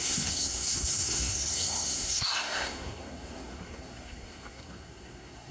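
Air hissing out of an inflatable beam of a Quechua air tent as it is let down, the tent collapsing. A sharp click about two seconds in, after which the hiss dies away.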